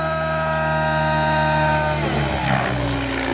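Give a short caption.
Align T-Rex 700N RC helicopter's nitro engine and rotors running with a high whine of several tones that sags slowly.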